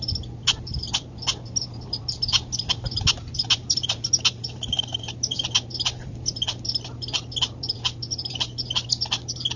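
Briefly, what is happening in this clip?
Squirrel sounds.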